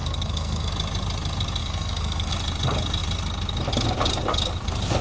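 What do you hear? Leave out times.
JCB 3DX backhoe loader's diesel engine running steadily as the machine drives slowly through shallow water.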